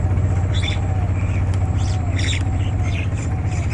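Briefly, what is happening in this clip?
Steady low hum of a boat engine running on the river, with short bird chirps breaking in several times.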